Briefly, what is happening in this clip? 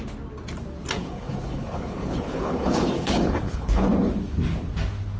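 Evans passenger lift: a few light clicks.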